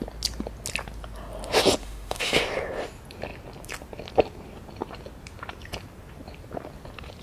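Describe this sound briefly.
Close-miked eating sounds of strawberry soft-serve ice cream: scattered wet mouth clicks and smacks, with a few longer, louder bites spread through.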